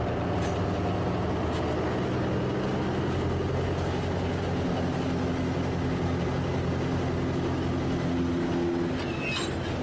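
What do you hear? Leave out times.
ZCU-20 diesel locomotive idling close by with a steady, loud engine note, and a few sharp metallic clanks from the coupling work.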